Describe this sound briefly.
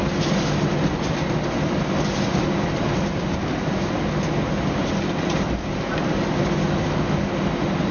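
Airbus A319 jet engines running at taxi thrust, heard inside the passenger cabin: a steady drone with a low hum.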